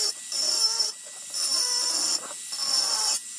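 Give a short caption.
Angle grinder with a thin cutting disc cutting into a steel car wheel: a high whine with the screech of disc on metal, the motor's pitch sagging as the disc bites and recovering.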